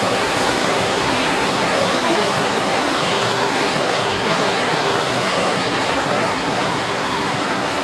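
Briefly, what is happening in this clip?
Ocean surf breaking and churning over a rocky shore: a continuous rush of water that swells slightly as waves come in.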